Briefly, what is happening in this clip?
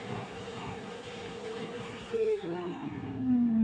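Vacuum cleaner switched on, its motor whine rising quickly to a steady pitch over the rush of suction through the hose and nozzle.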